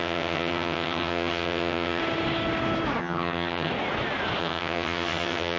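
RC plane's motor and propeller whining steadily under heavy wind rush on the onboard microphone; about halfway the whine cuts off and a falling pitch trails away, leaving the wind noise as the plane dives with the throttle off.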